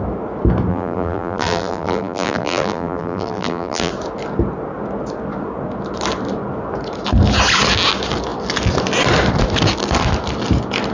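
Clear plastic shrink-wrap being peeled off a small cardboard gadget box and crumpled in the hand. Scattered crackles and clicks come first, then a dense burst of crinkling from a little past halfway to about nine and a half seconds in.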